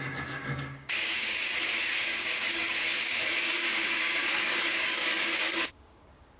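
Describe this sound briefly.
Sanding in short, cut-together bursts.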